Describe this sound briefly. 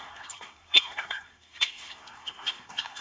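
Helmeted guinea fowl and turkeys calling in a pen: many short clucks and chattering calls one after another, with sharp clicks mixed in.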